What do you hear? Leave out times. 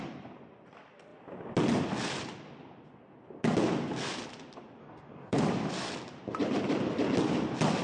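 New Year's Eve fireworks.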